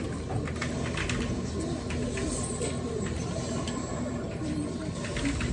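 Close-up eating sounds: wide glass noodles slurped in and then chewed, with many small wet clicks of the mouth throughout.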